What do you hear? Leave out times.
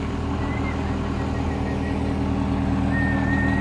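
Heavy vehicle engine idling steadily, an even low hum that holds one pitch throughout.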